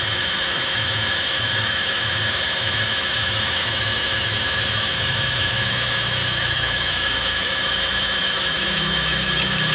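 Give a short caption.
Workshop machine motor running with a steady high whine.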